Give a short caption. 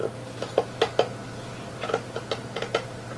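Small, irregular clicks and taps of fingers handling a 1/6 scale collectible figure's hard plastic armor pieces.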